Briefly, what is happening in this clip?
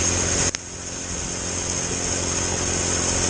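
Honda automatic scooter's engine running under way, heard from the rider's seat with a steady hiss of wind and wet road underneath.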